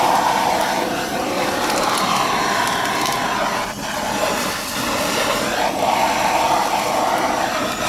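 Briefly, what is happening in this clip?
A handheld gas blowtorch running with a steady rushing roar over cubed steak and onions sizzling on a steel flat-top griddle, with scattered sharp clicks.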